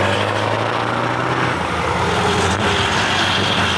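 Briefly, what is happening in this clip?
Scania V8 truck engine with an open exhaust running as the truck drives by: a deep, steady exhaust note.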